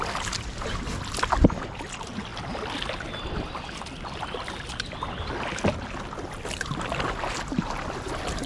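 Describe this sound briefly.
Kayak paddling: paddle blades dipping and splashing in the river water, with dripping and a few sharper thumps.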